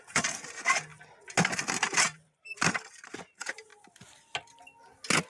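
Post-hole digger being driven into soil: a series of sharp strikes about every half second for the first three seconds, then one more near the end.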